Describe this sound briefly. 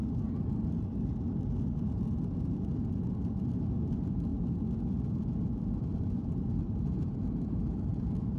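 Steady cabin rumble of a Boeing 737-800 rolling on the ground: its CFM56 jet engines running, with a faint whine, over the deep noise of the aircraft's movement, heard from inside the cabin.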